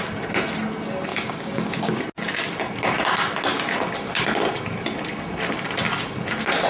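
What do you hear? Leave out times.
A cat and a ferret eating dry cat kibble from a plastic bowl: irregular clusters of sharp clicks and crunches as the pellets are picked up and chewed and rattle against the bowl.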